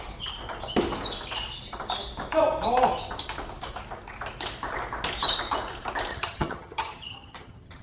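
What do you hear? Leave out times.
Table tennis rallies: the celluloid ball clicking off the bats and the table in quick runs of hits.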